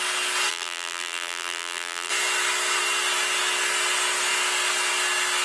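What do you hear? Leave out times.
Proxxon MF 70 mini milling machine with a CNC conversion milling aluminium: the spindle runs steadily as the small end mill cuts, a constant hiss with a steady whine.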